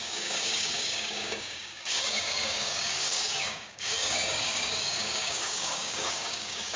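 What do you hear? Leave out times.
Corded electric drill boring a row of holes into the edge of a wooden door for a mortise lock pocket, its motor whine sagging and recovering as the bit bites into the wood.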